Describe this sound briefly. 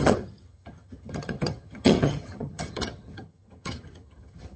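Handling noises of welding cables and their plug connectors being fitted to a small stick welder: a few sharp clunks and rattles.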